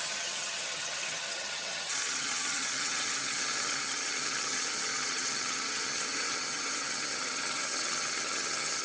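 Tormach PCNC 770 CNC mill's spindle running with a fly cutter taking a light 0.010-inch finish pass across round stock: a steady machining whine with a few held tones, stepping up louder about one and a half seconds in.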